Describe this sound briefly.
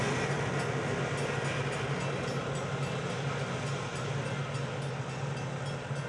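EMD F7 diesel-electric locomotives with a train, engines droning steadily over rumbling wheels on rail. The sound fades gradually as the train moves away.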